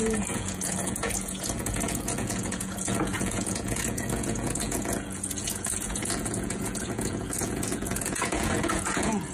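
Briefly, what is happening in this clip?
Kitchen tap water running steadily into a stainless steel sink as crabs are rinsed under it.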